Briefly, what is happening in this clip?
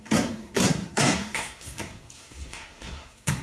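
A large cardboard shipping box being unpacked by hand, with its plastic packing straps pulled off: a string of sharp snaps, knocks and rattles.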